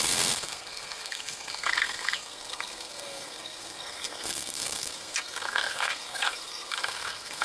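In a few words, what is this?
sandpaper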